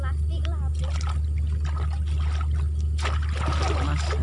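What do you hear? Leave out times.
Pond water sloshing and splashing as a person wades and shakes a wire-mesh basket through the water.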